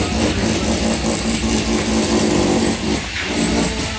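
A motor running steadily with a low hum.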